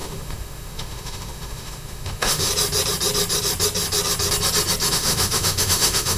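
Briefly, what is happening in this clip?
Drawing tools rubbing over charcoal on medium-surface sketch paper: soft, faint strokes first.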